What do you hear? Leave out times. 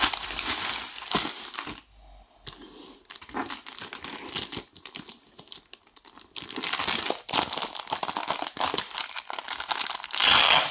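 Bubble wrap and plastic packaging crinkling, rustling and tearing as it is unwrapped by hand.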